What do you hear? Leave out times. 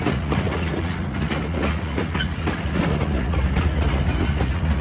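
Freight train oil tank wagons rolling past close by.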